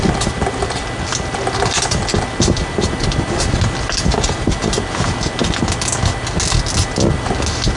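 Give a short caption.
Thick coloured drawing paper crackling and crinkling as fingers fold it and press down its creases, with irregular sharp clicks and rustles.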